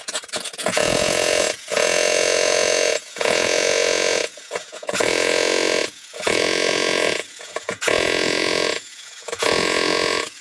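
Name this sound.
jackhammer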